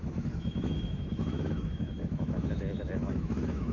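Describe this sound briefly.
Kawasaki Ninja 650R's parallel-twin engine running at low speed through traffic.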